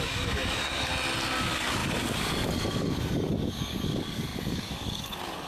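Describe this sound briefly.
Align T-Rex 550 Pro radio-controlled helicopter in flight.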